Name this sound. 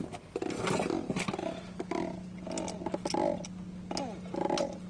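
catfish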